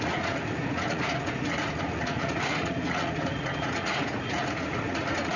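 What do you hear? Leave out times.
Hydraulic excavator's diesel engine running steadily under load, with frequent irregular metallic clanks and knocks as the bucket and linkage work the soil.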